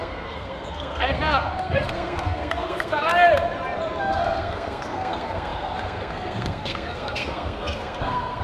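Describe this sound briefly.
Indoor sports hall during a dodgeball match.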